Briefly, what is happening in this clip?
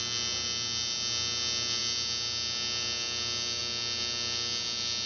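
Steady machine hum with many evenly spaced overtones, like a running motor.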